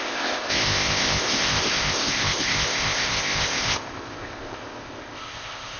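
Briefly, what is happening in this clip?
A steady rushing wash of noise, like surf, in edited blocks.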